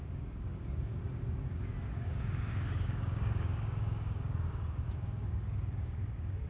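Outdoor background: a steady low rumble that swells a little in the middle, with faint short high chirps and ticks now and then.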